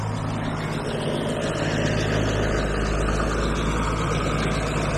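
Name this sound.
tractor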